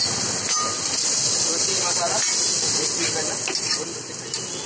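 Dosa batter sizzling on a hot flat griddle while a metal spatula spreads potato masala filling over it. Several sharp taps and scrapes of the spatula on the griddle stand out from the steady hiss.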